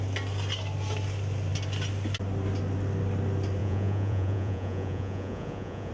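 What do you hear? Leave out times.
A long metal ladle stirring and scraping chicken liver pieces around an iron kadai, with clinks of metal on metal over the sizzle of frying, under a steady low hum.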